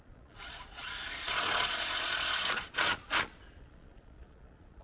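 A power tool running in framing work: one burst building up and lasting about two seconds, then two short blips, over a steady low rumble.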